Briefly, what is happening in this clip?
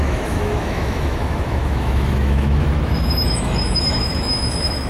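Running tap water fades out.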